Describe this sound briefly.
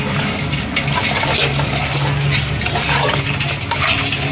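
Raw crabs being broken apart by hand over an aluminium basin: scattered cracks and snaps of shell and scrapes against the metal.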